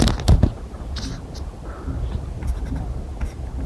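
A few computer keyboard keystrokes in the first second, then near silence with a few faint clicks.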